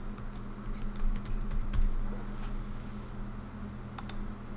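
Computer keyboard keys tapped as a number is typed in: a few scattered, separate clicks over a steady low hum.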